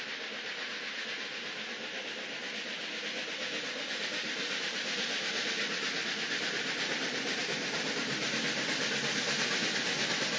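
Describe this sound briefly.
Steam locomotive working hard as it climbs a grade from a standing start, growing steadily louder as it approaches.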